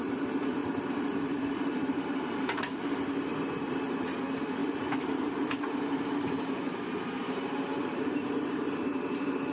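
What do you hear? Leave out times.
Diesel engines of a JCB 3DX backhoe loader and a Mahindra 475 DI tractor running steadily at close range, a continuous drone with a few faint clicks.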